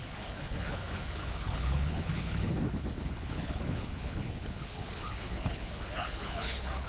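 Jeep Wrangler crawling slowly over a log obstacle, its engine running low under a rumble of wind on the microphone, with spectators talking in the background.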